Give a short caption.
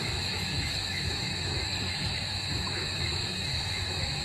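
Night insects, crickets, trilling steadily in a high, unchanging chorus. Under it are low rustling and rubbing from handling.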